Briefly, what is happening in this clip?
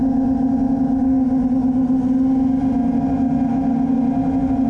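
FPV quadcopter's four GepRC 2306 2450kv brushless motors and propellers running at a steady throttle: a loud, continuous whine that holds one pitch.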